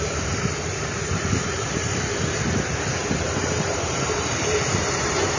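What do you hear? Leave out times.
Container freight train wagons rolling past on the track.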